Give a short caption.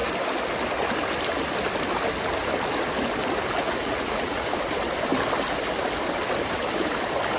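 Spring-fed stream babbling steadily, with now and then a brief louder splash.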